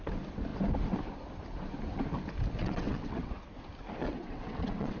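Wind rushing over the microphone of a mountain bike descending a dirt trail, with the bike rattling and knocking over bumps throughout.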